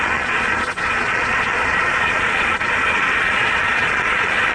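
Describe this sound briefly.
Bathroom sink faucet running steadily, the water splashing into the basin and over wet hair as it is rinsed, with two brief dropouts.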